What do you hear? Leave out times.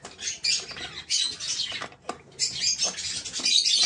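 Small pet parrots in an aviary chattering and chirping in a dense, high-pitched stream.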